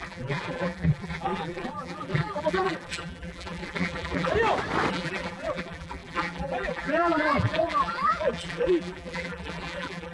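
Players shouting and calling to each other during an amateur seven-a-side football match, with a few sharp knocks of the ball being kicked.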